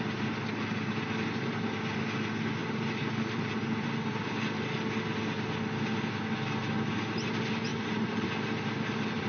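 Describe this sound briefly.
John Deere 3520 sugar cane harvester running steadily while cutting cane, heard from inside the cab: a loud, even drone with several steady tones over a dense mechanical noise.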